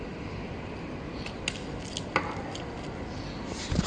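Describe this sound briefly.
Steel link watch bracelets clicking and clattering on a table as the watches are handled.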